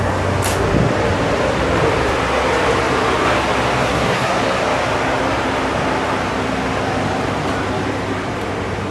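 Steady background noise with a low hum; it holds even throughout, with no distinct events.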